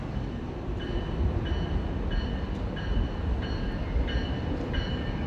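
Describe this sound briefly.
Metrolink commuter train pulling into the station.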